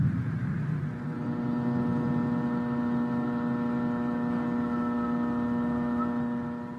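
A steady, even-pitched electrical or machine hum with many overtones sets in about a second in and fades near the end. Before it there is a second of rushing noise.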